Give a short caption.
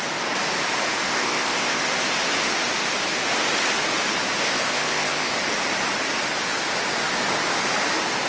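Steady rushing of a river in flood, its swollen water churning and surging past the bank.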